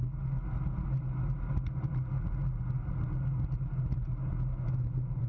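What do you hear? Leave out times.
Steady wind rush and tyre-on-road noise picked up by a camera mounted on a road bike's handlebars, riding at about 22 mph.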